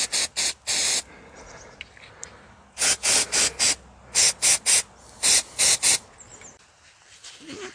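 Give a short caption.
Aerosol can of mass airflow sensor cleaner sprayed in short, quick hissing bursts into a throttle body to wash off carbon build-up. The bursts come in four clusters.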